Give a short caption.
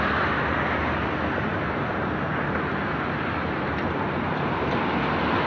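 Adelaide suburban diesel railcar approaching through the rail yard: a steady engine drone that keeps an even level.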